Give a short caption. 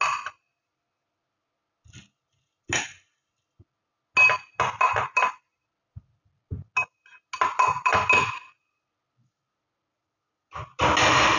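Ceramic bowls and dishes clinking and knocking together as they are handled at the kitchen counter, in irregular clusters of short ringing clinks with pauses between.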